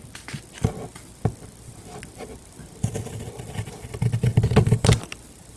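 Small scissors snipping a post-it note, a few quiet scattered snips and paper rustling, then a denser run of snips ending in the loudest snip about four and a half seconds in.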